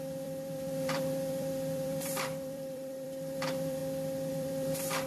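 Industrial machine running with a steady pitched whine, cut by a short sharp noise four times, about every 1.4 seconds, as the machine cycles and its actuator plate presses the roller of a limit switch.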